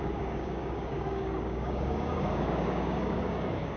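Diesel engine of a Plasser & Theurer track maintenance machine running steadily, freshly restarted after being shut down. About two seconds in its pitch shifts and it runs a little louder.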